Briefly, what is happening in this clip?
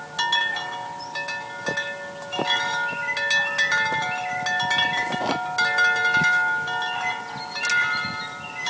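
Large 50-inch tubular wind chime ringing as its long tubes swing and strike, deep sustained tones overlapping and lingering between strikes.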